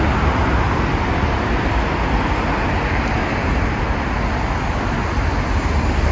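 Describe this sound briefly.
City road traffic: cars passing over a steady wash of street noise.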